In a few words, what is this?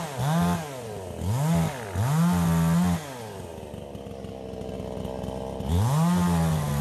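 chainsaw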